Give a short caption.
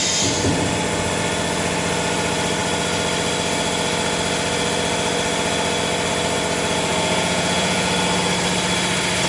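Automatic spray-painting line for wood/MDF cabinet doors running: a steady machine hum with a low drone.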